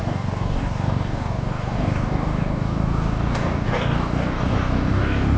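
Small motorcycle engine running steadily as the bike rides along a sandy dirt track, with a low rumble that grows a little louder about four and a half seconds in.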